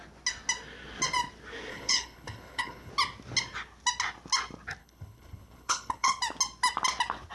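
A squeaky plush toy squeaking over and over as a Shiba Inu chews it. The short, high squeaks come in uneven bursts and are fastest near the end.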